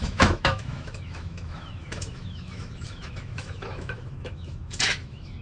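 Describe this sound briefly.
Hammer driving a nail into the wall sheathing.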